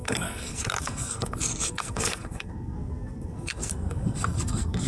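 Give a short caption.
Handling noise from a phone held by hand, fingers scraping and tapping on it in a series of irregular clicks, over the steady low rumble of a car cabin.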